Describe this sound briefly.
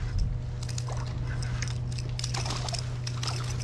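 Spinning reel being cranked while a hooked fish splashes and thrashes at the surface beside the kayak.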